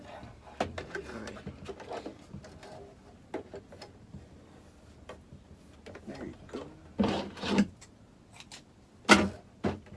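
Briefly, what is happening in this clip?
Hands threading a Singer sewing machine by hand, with small clicks, taps and rubbing of thread and parts. The machine is not running.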